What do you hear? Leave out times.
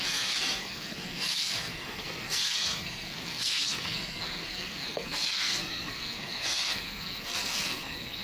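Soft grass broom sweeping a concrete floor.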